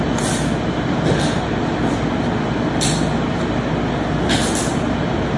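Steady workshop background noise from a running fan, with several short soft hisses and scuffs as fingers rub glue into the wooden frame joints.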